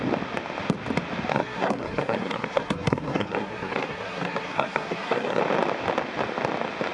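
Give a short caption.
Fireworks display: a dense, unbroken barrage of aerial shell bursts.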